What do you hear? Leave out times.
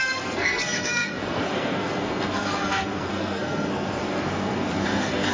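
Six-axis industrial robot cell cutting and finishing a plastic car dashboard.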